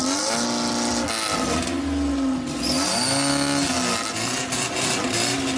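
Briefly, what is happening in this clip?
BMW E36's four-cylinder M43B16 engine revving hard, its pitch swinging up and down several times.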